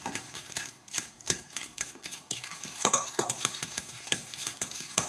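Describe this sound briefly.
A metal fork stirring and mashing a moist bread-and-grated-coconut mixture in a glass bowl, with irregular scrapes and clicks of the fork against the glass.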